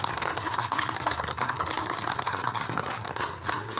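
Crowd applauding: a dense, steady patter of many hands clapping.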